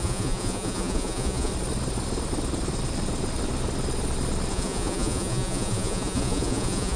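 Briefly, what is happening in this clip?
Distant Airbus A330-343 airliner's Rolls-Royce Trent 700 turbofans running as it rolls along the runway.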